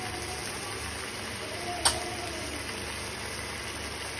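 A steady low hum, with a single sharp tap of a spoon against the frying pan about two seconds in while spices are spooned into the puree.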